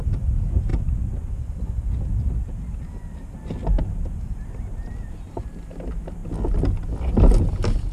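Wind rumbling steadily on the microphone in a fishing kayak on open water, with small scattered knocks from the boat and a louder knock just before the end.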